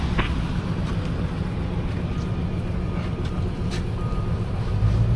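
Vehicle engine running with a steady low rumble. From about two seconds in, a vehicle's reversing alarm beeps repeatedly.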